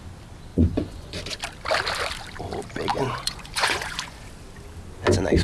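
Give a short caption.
Hooked smallmouth bass thrashing at the surface beside a kayak, several splashes of water in quick succession as it is played in.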